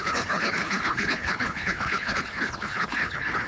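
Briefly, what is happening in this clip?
A flock of poultry calling continuously, many short calls overlapping at once.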